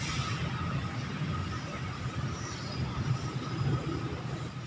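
Outdoor background noise: a steady low rumble with a faint, steady high-pitched tone running through it, and a brief hiss right at the start.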